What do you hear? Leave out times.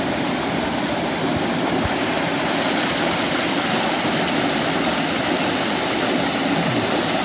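Small cascade on a rocky creek: water pouring and splashing over boulders into a pool, a steady, unbroken rush.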